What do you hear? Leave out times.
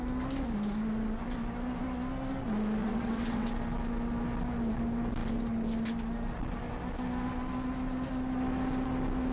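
Škoda Fabia Kit Car rally car engine heard from inside the cockpit, running hard at high revs, its pitch stepping with quick gear changes.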